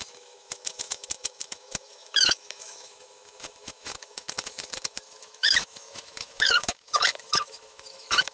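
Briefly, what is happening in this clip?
Small knife peeling and trimming garlic cloves on a plastic cutting board: scattered clicks and taps with several short squeaks, over a faint steady hum.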